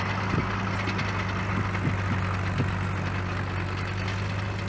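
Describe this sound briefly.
1949 Caterpillar D2 crawler's four-cylinder diesel engine running steadily and evenly, as it should, while the crawler drives.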